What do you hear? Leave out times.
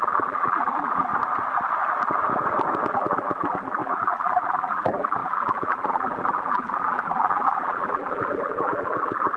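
Underwater water noise picked up by a waterproof Sony DSC-TX5 compact camera held below the surface.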